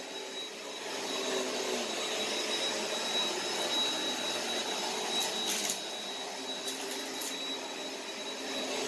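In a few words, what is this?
vacuum cleaner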